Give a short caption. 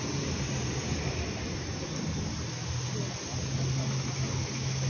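Busy road traffic: scooter, motorcycle and bus engines running and passing in a steady noisy wash.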